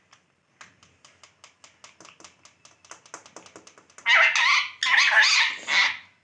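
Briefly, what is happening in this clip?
Ringneck parakeets chattering: a run of rapid soft ticking clicks builds up.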